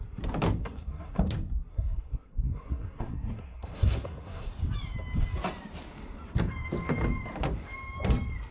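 Metal scrap, likely aluminium signs, being handled in a skip: repeated knocks and clattering, with short high squealing scrapes several times in the second half.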